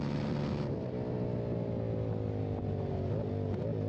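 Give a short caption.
KTM 990 Super Duke's V-twin engine under hard acceleration, the revs climbing and dropping back at each of three upshifts.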